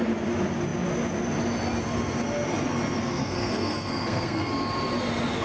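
Steady machinery running noise: a constant low hum under a dense rumble, with faint high whining tones that slowly fall in pitch over a few seconds.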